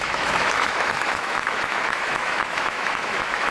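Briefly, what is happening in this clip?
Audience applauding.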